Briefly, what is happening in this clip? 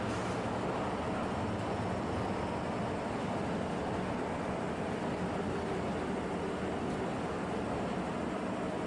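CNR Changchun-built MTR C-Stock electric multiple-unit train running into an underground station platform: a steady rumble of wheels and motors.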